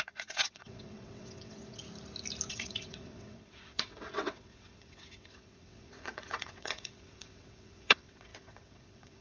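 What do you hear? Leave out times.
Small plastic slime containers being handled and opened, with lids clicking and snapping, and sticky orange jelly slime being pressed and poked with the fingers: scattered sharp clicks and short crackly, wet sounds.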